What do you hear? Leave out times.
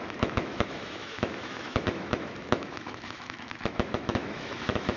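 Firework batteries firing a rapid run of shots, the launches and aerial bursts going off as a dense string of overlapping bangs.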